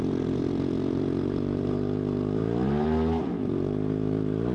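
Radio-controlled model aircraft's engine running in flight, a steady drone whose pitch swells up and falls back about three seconds in, then rises again near the end.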